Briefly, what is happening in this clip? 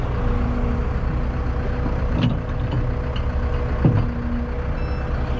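A heavy rotator tow truck's diesel engine idling steadily. Now and then steel shackles clank sharply as they are handled in its side compartment.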